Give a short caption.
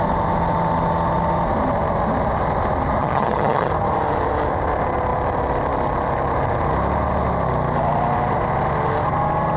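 Motorcycle engine running at highway speed, heard from on board over steady wind and road rush.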